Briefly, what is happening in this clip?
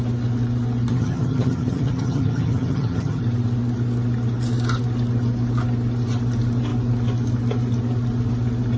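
Battered onion rings deep-frying in oil in a cast-iron skillet: a steady sizzle and bubbling, under a steady low hum.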